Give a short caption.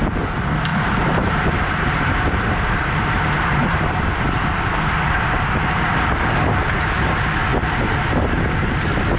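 Steady wind rush over the microphone of a camera on a racing bicycle ridden at speed in a criterium, with a steady hum of tyres and drivetrain beneath it.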